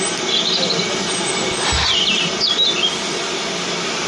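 Small birds chirping several times in short wiggly phrases over a steady low rumble, with one sharp knock about two seconds in.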